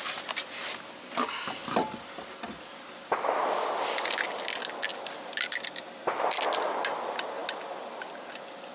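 Knocks and clunks of a steel-belted tyre and alloy wheel being hung on a Jeep Cherokee's rear hub, the loudest a sharp knock early on, then light metallic clicks of lug nuts being threaded onto the studs by hand. Two sudden rushing noises, each fading over a couple of seconds, come partway through.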